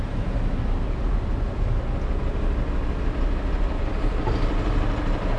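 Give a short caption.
Steady low engine rumble of slow street traffic, chiefly a large delivery box truck's diesel engine running alongside.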